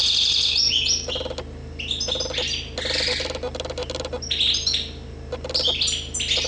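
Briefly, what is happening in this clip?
Goldfinch singing.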